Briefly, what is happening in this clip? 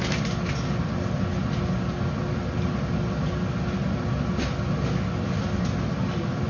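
A large uncovered pot of chicken soup simmering on a glass cooktop.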